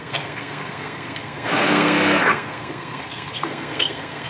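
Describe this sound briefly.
Industrial sewing machine stitching in short bursts.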